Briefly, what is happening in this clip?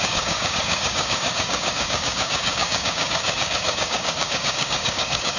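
Kaman K-MAX helicopter running on the ground: the steady whine of its turboshaft engine under the fast, even beat of its intermeshing rotors.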